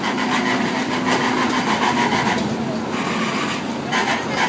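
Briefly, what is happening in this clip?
Carnival kiddie motorcycle ride turning: a steady mechanical hum with rapid clicking and rattling.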